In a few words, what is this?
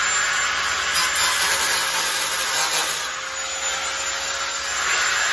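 angle grinder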